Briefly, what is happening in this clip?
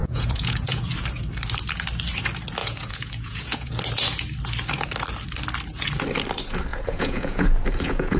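Slime squeezed, stretched and poked by fingers, making a dense run of sharp sticky clicks, pops and crackles over a low steady hum.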